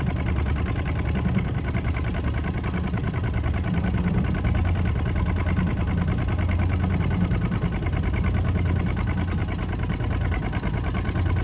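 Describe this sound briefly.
Kubota ZT 155 DI walking tractor's single-cylinder diesel engine running steadily while pulling a trailer along a dirt road, a rapid, even exhaust beat.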